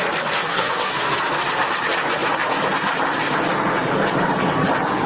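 Kawasaki T-4 jet trainer flying overhead, its twin turbofan engines giving a loud, steady jet noise.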